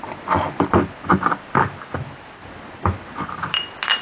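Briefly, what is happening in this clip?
Handling noise of a machined metal part on a wooden workbench: scattered knocks, taps and rubs in short clusters.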